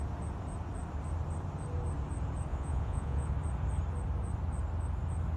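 Insect chirping faintly at a high pitch, a steady pulse of about four chirps a second, over a low steady rumble.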